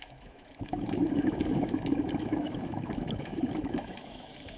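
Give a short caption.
Scuba diver breathing through a regulator underwater.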